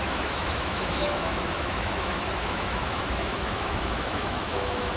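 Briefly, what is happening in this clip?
Steady, even rush of running water, with a few faint short tones in the background.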